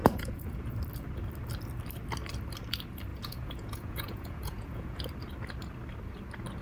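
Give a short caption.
Bubble gum being chewed quietly close to the microphone: soft wet smacks and small clicks.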